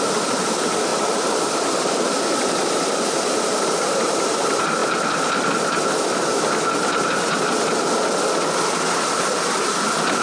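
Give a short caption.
A 5-inch gauge live-steam model locomotive hissing steam steadily, with stretches of rapid, even beats that come and go.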